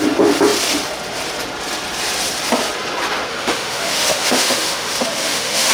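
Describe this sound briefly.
Dishes and utensils clattering: irregular knocks and clinks.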